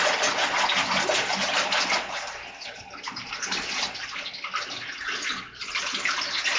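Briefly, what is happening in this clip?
Water poured from a plastic gallon jug into a slow cooker's crock over a roast and vegetables.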